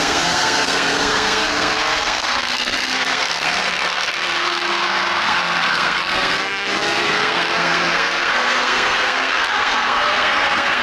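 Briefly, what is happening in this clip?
Engines of a field of racing sports cars revving and changing gear as they lap, several engines overlapping with pitches rising and falling as cars pass.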